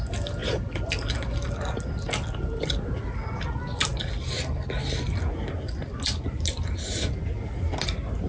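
Close-up chewing of a mouthful of rice and fried fish, with wet mouth smacks and a few sharp clicks, the loudest a little over six seconds in.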